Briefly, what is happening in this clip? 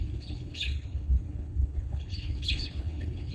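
Birds chirping in bare trees.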